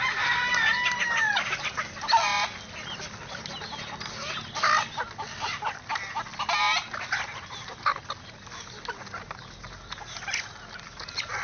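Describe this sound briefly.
A flock of gamefowl chickens calling while they feed: several drawn-out calls.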